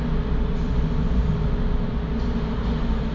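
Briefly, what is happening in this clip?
Car driving, a steady low rumble of engine and road noise with a faint steady hum.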